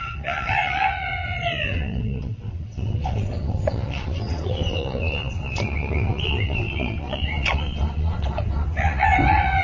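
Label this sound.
chicken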